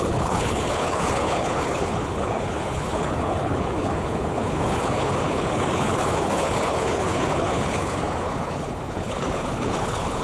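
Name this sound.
wind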